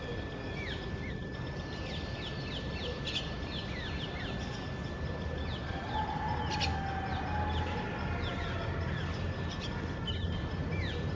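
Birds chirping: many short, quick, falling chirps throughout, with one longer, lower call lasting over a second about five and a half seconds in. A steady thin high tone sits under them.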